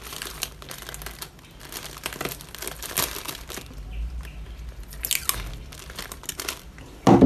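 Clear plastic packaging bag crinkling and rustling as it is handled and taped shut with a desktop tape dispenser, with tape being pulled and cut off. A short, loud rasp near the end is the loudest sound.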